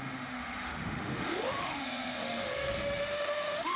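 An ImpulseRC Alien 5 FPV freestyle quadcopter's brushless motors and propellers whining, the pitch following the throttle: low at first, a quick rise and fall about one and a half seconds in, then a sharp jump to a high held whine near the end.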